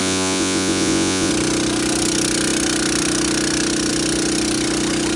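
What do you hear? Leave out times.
Water tanker truck's engine and pump running steadily at constant speed with a fast, even rattle, feeding a hose that sprays water onto the road.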